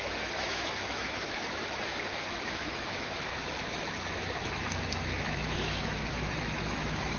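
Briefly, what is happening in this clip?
Shallow stream water running steadily over bedrock and gravel, a continuous babbling rush, with a few faint clicks scattered through it.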